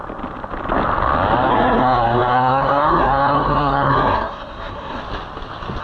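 Chainsaw engine running under load, its pitch wavering up and down as it cuts. It comes in about a second in and fades away after about four and a half seconds.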